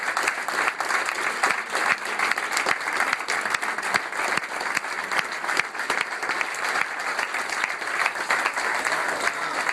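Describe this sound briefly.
A large crowd applauding steadily, with voices mixed in.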